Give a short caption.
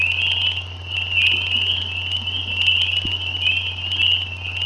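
A dense breeding chorus of frogs calling from a lake.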